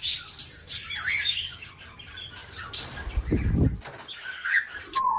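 Pet parrots chirping, with wings flapping and short flutters as they are let out of a small wooden cage. There is a low thud about three and a half seconds in, and a steady tone starts shortly before the end.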